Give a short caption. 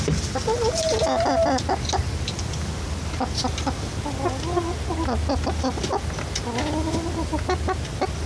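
Barred Rock and Australorp hens clucking close by.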